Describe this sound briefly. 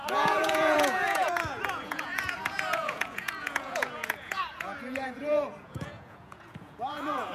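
Football players shouting to each other during play, with sharp thuds of the ball being kicked.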